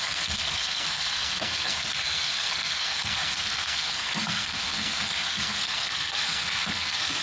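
Kabocha squash slices and salted shrimp sizzling steadily as they stir-fry in a pan, turned with a metal spoon that taps and scrapes the pan every second or two.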